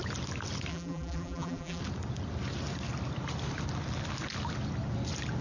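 Shallow lake water stirred by a wading raccoon and a barefoot person: soft trickling and scattered small splashes, with more of them near the end.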